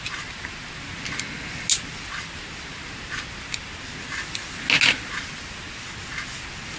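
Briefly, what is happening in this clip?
Small metallic clicks from hair shears being taken apart by hand as the pivot screw is undone.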